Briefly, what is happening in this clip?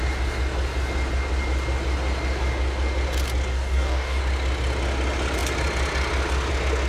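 ALCO diesel switcher locomotive running with a short train.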